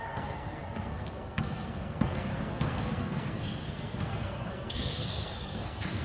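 Basketball being dribbled and bounced on an indoor court during play, a run of irregular bounces and footfalls that echo in a large gym hall.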